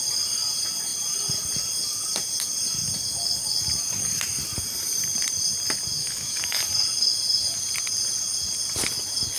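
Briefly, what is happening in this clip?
Chorus of night insects: a steady, high-pitched trilling in several pitches, with scattered faint ticks.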